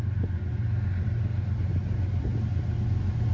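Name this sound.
diesel locomotive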